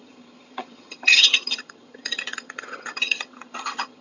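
Solid-brass pocket compass and its metal lid being handled, clinking together: a sharp metallic clink about a second in, followed by a run of lighter clicks.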